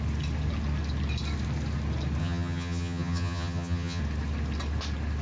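Beaten egg deep-frying in hot oil for an omelette: a steady sizzle full of sharp crackles and spatters, over a steady low rumble.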